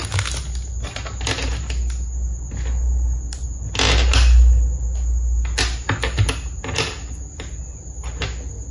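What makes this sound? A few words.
plastic bag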